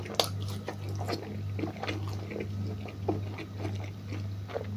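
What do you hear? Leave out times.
A person chewing and biting food close to the microphone: many small, irregular wet clicks and smacks. A steady low hum runs underneath.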